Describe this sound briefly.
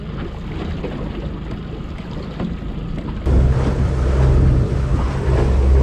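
Small boat under way: wind buffeting the microphone and water rushing past the hull.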